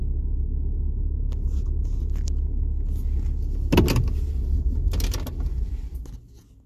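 Vehicle engine idling with a steady low rumble, heard from inside the cab. From about one and a half seconds in there are clicks, knocks and rattles, the loudest a sharp knock a little past the middle, like a door or window being worked. Near the end the engine rumble dies away to near silence, as when the engine is switched off.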